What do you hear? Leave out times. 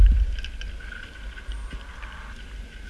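Underwater recording of a scuba diver's exhaled air.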